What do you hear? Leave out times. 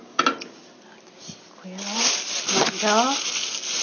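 Two sharp knocks as a frying pan is set on the gas stove's grate.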